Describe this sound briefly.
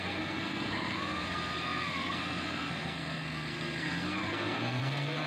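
Off-road Jeep's engine revving hard while it is stuck in deep mud, its wheels spinning.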